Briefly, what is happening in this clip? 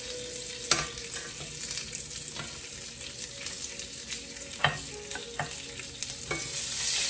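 Lamb chops sizzling in a ridged grill pan, a steady frying hiss, with a few sharp clacks of metal tongs as the chops are turned and lifted out.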